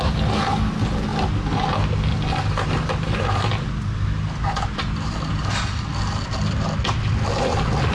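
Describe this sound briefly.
Skateboard wheels rolling over concrete, with scattered clicks and knocks from the board.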